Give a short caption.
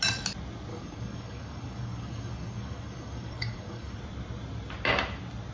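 A metal spoon clinking against a ribbed glass bowl while stirring sliced green chillies and adding flour: a handful of sharp clinks, some with a brief glassy ring.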